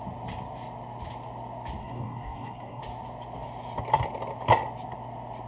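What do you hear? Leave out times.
A few sharp knocks over a steady hum.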